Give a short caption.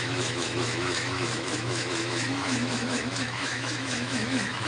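Electric fish scaler running with a steady motor hum as its spinning metal head is worked along a whole salmon, with a scratchy rasp of scales being stripped off.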